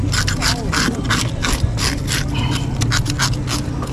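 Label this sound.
fish scaling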